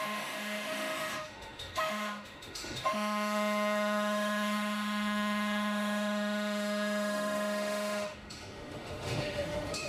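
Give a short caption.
Air horn of Pacific Electric interurban car 418 sounding long, long, short, long blasts, the grade-crossing signal, as the car approaches. After the last blast the car's wheels roll past on the rails.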